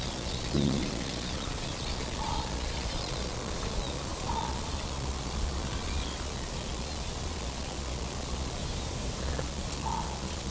bad freienwalde/oder: freienwalder landgraben - the city, the country & me: woodpecker
a woodpecker, birds, barking dogs, bangers and a train in the distance
the city, the country & me: december 31, 2015